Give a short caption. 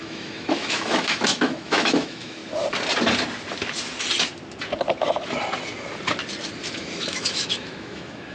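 Knocks and clunks of hands handling the parts of an old, parked tractor.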